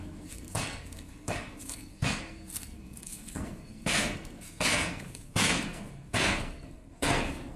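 Footsteps crunching at a walking pace, about one step every three-quarters of a second, louder from about halfway through.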